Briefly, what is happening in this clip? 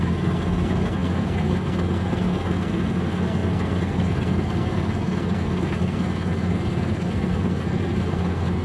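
Kubota DC-105X combine harvester running steadily with a low, even drone while it cuts and threshes standing rice.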